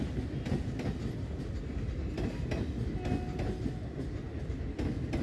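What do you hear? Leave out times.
ICF passenger coaches of an express train passing close by at speed: a steady rumble of the running train with frequent clicks and knocks of the wheels over the rails.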